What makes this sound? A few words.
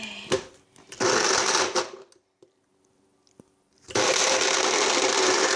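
blender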